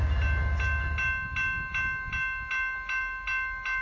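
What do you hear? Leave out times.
BNSF diesel freight locomotive passing close with a heavy low rumble.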